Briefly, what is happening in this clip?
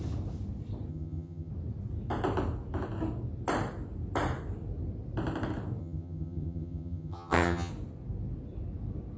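A table tennis ball being bounced, heard as a string of sharp clicks at uneven gaps.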